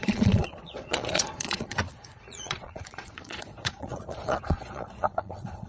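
A thump about half a second in, then scattered light clicks and soft rustling as a pet Virginia opossum burrows into bath towels inside its nesting box.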